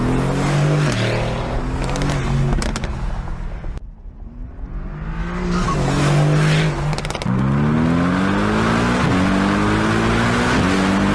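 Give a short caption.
Porsche 911 GT3 (992)'s naturally aspirated 4.0-litre flat-six revving high on track, its pitch rising and falling through shifts.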